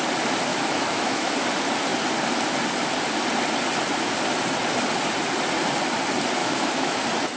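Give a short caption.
Stream water rushing steadily.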